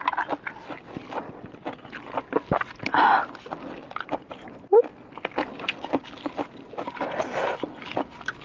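Close-miked eating sounds: smoked snail shells clicking as they are handled and picked at with a toothpick, with wet mouth and chewing noises, and a louder wet sound about three seconds in.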